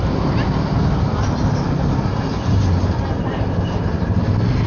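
Outdoor street ambience: a steady low rumble of passing traffic with faint voices in the background.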